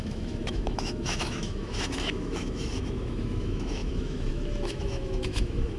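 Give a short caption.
A tractor's diesel engine running steadily.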